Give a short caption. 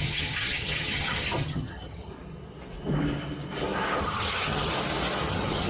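Water rushing through a newly installed high-pressure handheld shower head and spraying into the tub, turned on to check the connections for leaks.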